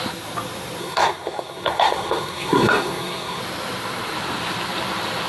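A wooden spatula and other kitchen utensils clattering against a metal cooking pot, with a handful of sharp knocks between about one and three seconds in, over a steady background hiss.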